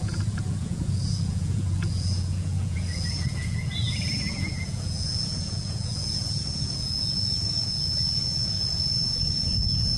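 Insects in the forest canopy buzzing on one high, steady note that swells from faint to loud over several seconds, then cuts off suddenly near the end. A short trilling chirp sounds about three seconds in, over a low background rumble.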